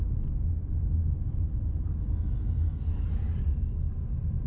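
Camper van on the move: a steady low rumble of engine and road noise, with a hiss that swells and fades about halfway through.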